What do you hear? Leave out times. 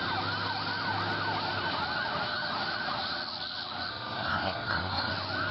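Several fire apparatus sirens sounding at once, fast yelps overlapping slower wails.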